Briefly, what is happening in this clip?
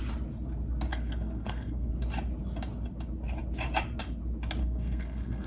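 Hard plastic parts of a toy gel ball blaster being handled as its orange muzzle tip is fitted onto the barrel: faint rubbing and small clicks.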